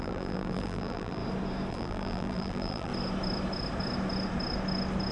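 Steady low hum and hiss of a stopped train waiting at a station, with a faint high chirp that pulses evenly about three times a second from about two seconds in.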